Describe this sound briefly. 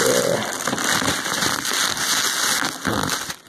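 Plastic bubble wrap crinkling and rustling as it is handled and pulled off a box, with a few sharp crackles.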